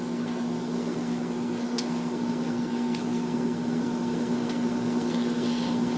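Steady electrical hum and hiss of room tone with a few faint clicks, then the sound cuts out completely near the end.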